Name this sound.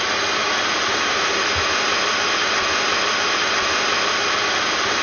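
blower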